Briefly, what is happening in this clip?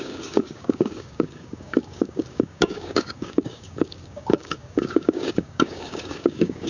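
Metal ladle stirring roasted peanuts through thick jaggery syrup in a metal pot.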